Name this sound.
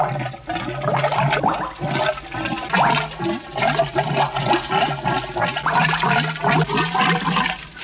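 woman scream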